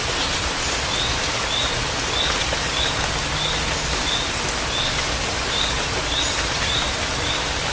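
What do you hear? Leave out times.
Steady, even hiss of outdoor ambience with faint short high chirps repeating in runs.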